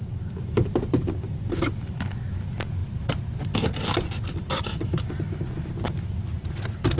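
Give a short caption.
Small plastic toy figures and toy furniture being picked up and moved by hand: scattered clicks, taps and scrapes, some in quick clusters, over a steady low hum.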